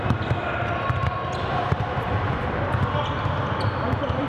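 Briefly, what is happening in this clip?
Live basketball scrimmage sound: a ball bouncing on a hardwood gym floor with repeated sharp thuds, under continuous overlapping voices of players and onlookers calling out in a large gym.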